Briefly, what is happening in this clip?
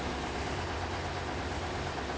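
Front-loader tractor's engine running steadily while its forks turn a large birch log on the sawmill bed.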